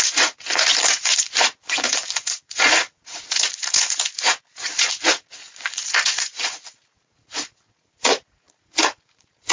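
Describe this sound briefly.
Thick glittery slime being squeezed, pressed and pulled by hand, giving rapid crackles and pops.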